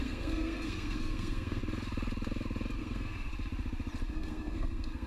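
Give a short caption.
Honda CRF250L's single-cylinder four-stroke engine running at low trail speed, its note rising and easing a few times with the throttle, over the crunch and clatter of tyres on leaf-covered rocky ground.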